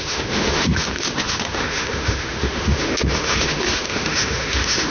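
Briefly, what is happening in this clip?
A litter of Siberian husky puppies suckling from their mother: faint, irregular wet clicks and smacks with soft rustling of fur, and a few louder soft bumps.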